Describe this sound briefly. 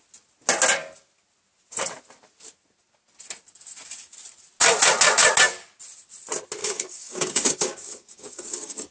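Metal popcorn tin and its lid clattering and scraping as the lid is worked back on to snuff the still-smoldering char cloth inside.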